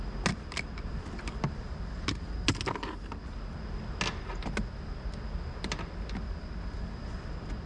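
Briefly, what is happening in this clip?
Socket ratchet clicking and tools knocking against metal while a truck seat is being unbolted from its floor track.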